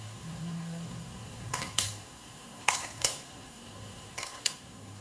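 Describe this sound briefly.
Bare Panasonic RX-ES25 cassette deck mechanism clicking and snapping in quick, irregular clusters as its solenoid and plastic levers shift the programming wheel between modes.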